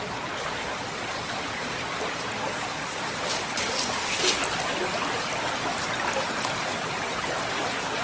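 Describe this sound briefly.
Shallow mountain brook babbling and trickling over stones, a steady rush of water.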